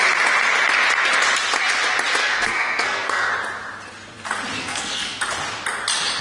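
Applause from spectators fades over about four seconds. Then a table tennis rally starts: the celluloid-type ball clicks sharply off bats and table about twice a second.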